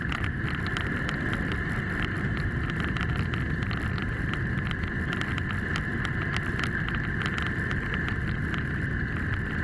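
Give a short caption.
A vehicle driving steadily along a road: continuous engine and tyre rumble with a constant high whine running through it.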